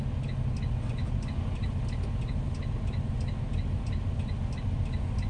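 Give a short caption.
Semi-truck's diesel engine idling in the cab, stopped at a light, with the left turn signal ticking steadily over the low engine rumble.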